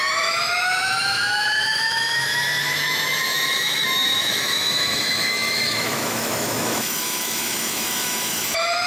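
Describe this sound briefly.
Scalar SCR1 electric race car running on an eddy-current chassis dyno.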